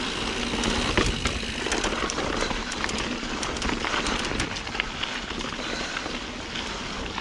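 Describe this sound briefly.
Norco Sight A2 mountain bike ridden along a dirt trail: tyres rolling and crunching, and the bike rattling with frequent sharp knocks. Wind buffets the camera microphone, adding a low rumble.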